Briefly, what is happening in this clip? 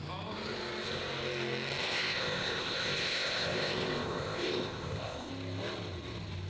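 Monster truck engine revving as the truck drives through the dirt arena.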